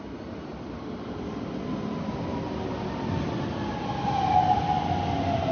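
Keikyu train approaching the platform, its rumble growing steadily louder, with a whine that slides slowly down in pitch and is loudest near the end.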